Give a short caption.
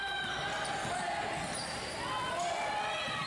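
A basketball bouncing on a hardwood gym floor during a game, with players' and spectators' voices throughout.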